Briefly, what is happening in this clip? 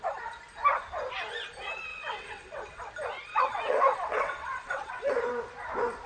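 A pack of hunting dogs barking together: many dense, overlapping barks, with now and then a longer cry that rises and falls in pitch.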